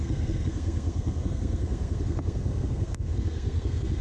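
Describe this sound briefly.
Quad bike (ATV) engines idling close by, a steady pulsing low rumble.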